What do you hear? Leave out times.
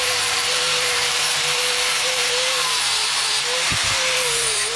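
Electric angle grinder with a flap disc running continuously, grinding the rusty steel tang of an old knife. A steady motor whine wavers a little in pitch over the grinding hiss.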